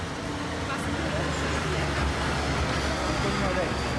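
Street traffic with a heavy vehicle's engine rumbling past close by, loudest about halfway through, under faint voices.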